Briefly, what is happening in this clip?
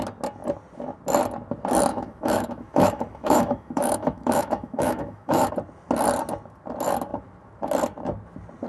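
Hand ratchet tightening the steel mounting bolts of a MOLLE panel bracket. A few scattered clicks and taps come first.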